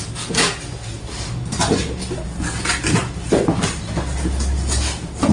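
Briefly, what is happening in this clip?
A cardboard box being handled and lifted away: irregular scrapes, rustles and light knocks of the cardboard.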